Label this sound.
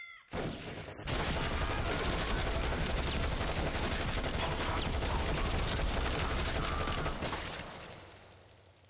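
rifle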